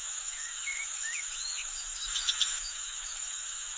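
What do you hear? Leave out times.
A few short, high bird calls from a wagtail.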